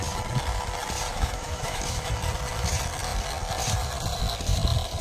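Toy RC off-road crawler's small electric motor and gears running as it drives along a paved path, a faint steady whine over a rough low rumble.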